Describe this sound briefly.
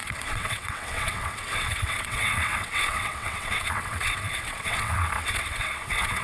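Skis running over snow, a steady hiss, with irregular low rumbling of wind on the microphone and scattered knocks.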